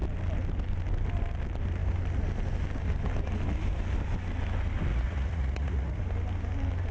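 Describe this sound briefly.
Steady rain, a dense crackle of drops, over a constant low rumble.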